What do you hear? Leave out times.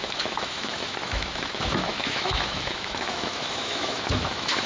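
Heavy rain falling, a steady hiss with many drops ticking sharply on nearby surfaces.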